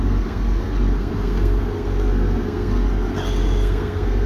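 Class 175 diesel multiple unit standing at the platform with its Cummins diesel engines idling: a steady low rumble with a constant hum. A brief high tone sounds about three and a half seconds in.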